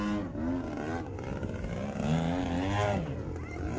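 RC model airplane's propeller engine running in flight, its pitch sweeping up and down several times as the plane manoeuvres.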